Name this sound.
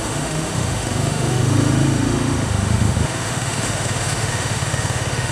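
engine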